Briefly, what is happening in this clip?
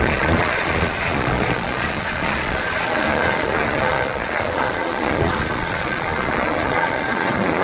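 Air ambulance helicopter lifting off and climbing away overhead.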